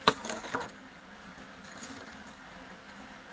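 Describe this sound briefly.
Plastic candy containers being handled.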